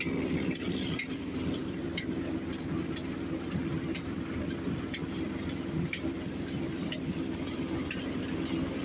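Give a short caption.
New Holland tractor's diesel engine running steadily under load, belt-driving a bore-well water pump.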